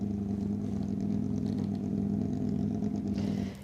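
Porsche 911 GT3 Cup race car's flat-six engine idling steadily, fading away in the last half second.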